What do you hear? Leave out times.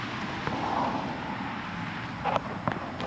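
Kick-starting a KTM 300 two-stroke dirt bike that does not fire.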